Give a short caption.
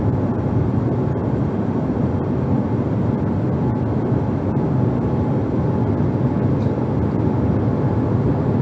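Cabin noise of a Boeing 787-8 climbing out after takeoff, heard inside the cabin: a steady low rumble of engine and airflow noise with a faint steady whine.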